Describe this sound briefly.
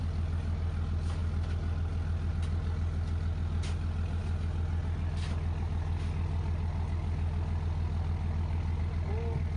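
Fishing boat's engine running steadily with a deep, even hum, with a few short sharp knocks and clicks over it.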